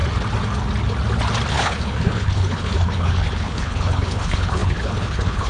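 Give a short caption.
Muddy water streaming steadily through matted leaves, grass and twigs into a partly unclogged culvert, with a few small clicks along the way.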